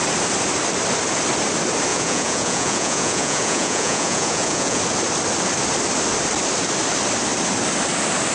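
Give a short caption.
Rain-swollen river in flood, rushing over rapids: a steady, unbroken wash of white water.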